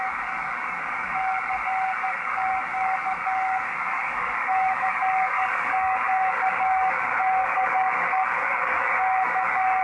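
A CQ call in Morse code (CW) coming from a Drake TR-4C transceiver's MS-4 speaker: one steady tone keyed in dots and dashes, with a couple of short pauses between groups, over the receiver's steady band hiss.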